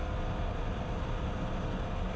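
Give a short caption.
Honda CR250R two-stroke single-cylinder dirt bike running under way on the road, with wind noise on the microphone.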